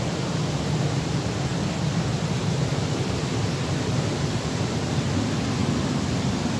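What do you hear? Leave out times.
Rushing stream water, a loud, steady, even hiss that does not change.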